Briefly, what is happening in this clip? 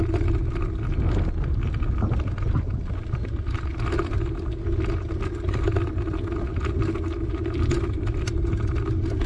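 Bicycle ridden over a bumpy dirt track, heard through a handlebar-mounted camera: a steady heavy rumble of wind and vibration on the microphone, tyre noise, and frequent small knocks and rattles from the bumps.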